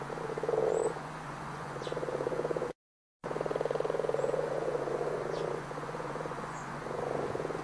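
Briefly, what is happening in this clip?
A chorus of frogs croaking, many overlapping calls swelling and fading continuously, over a steady low hum.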